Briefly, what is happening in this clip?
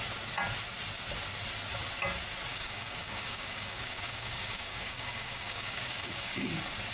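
Stir-frying green vegetables in a wok: a steady sizzle with a wooden spatula scraping and knocking against the pan.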